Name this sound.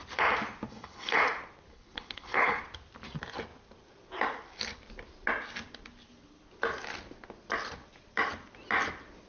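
knife chopping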